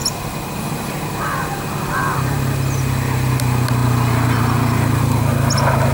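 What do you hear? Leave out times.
Outdoor ambience with a few faint bird chirps.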